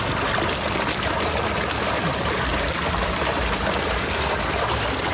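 Pond water trickling and running steadily.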